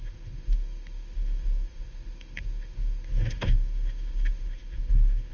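A boat's engine running under way: a steady drone under an uneven low rumble, with a few sharp clicks and a falling sweep about halfway through.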